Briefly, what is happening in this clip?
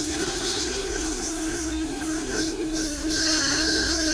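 Small electric pressure washer running steadily, its motor and pump humming while the water jet hisses against a car's windows and body panels.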